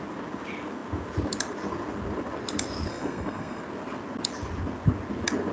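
A few faint, sharp computer mouse clicks, some in quick pairs, spread over several seconds against a low steady hiss.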